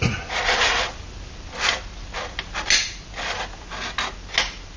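Leather-gloved hand handling a stainless steel folding stove and pot stand: rubbing and scraping, with a sharp click about two and a half seconds in and a smaller one near the end.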